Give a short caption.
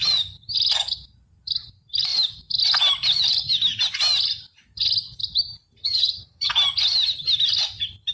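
Small birds chirping rapidly: runs of quick, high chirps broken by short pauses, going on without letup.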